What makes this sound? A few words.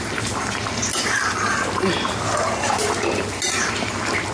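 ladle stirring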